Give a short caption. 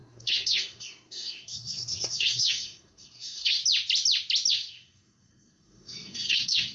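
Bar-winged prinia (ciblek) singing.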